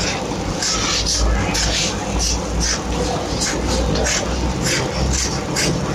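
A utility knife (cutter) blade slicing through folded paper along the crease, in a run of short repeated scraping strokes, about two to three a second.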